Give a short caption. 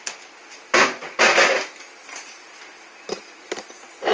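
Kitchen handling clatter: scattered knocks and clinks of cookware and utensils.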